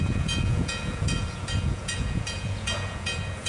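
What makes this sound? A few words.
crossing bell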